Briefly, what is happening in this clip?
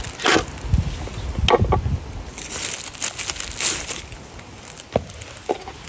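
Sharp knocks of a wooden cutting board and folding knife being set down.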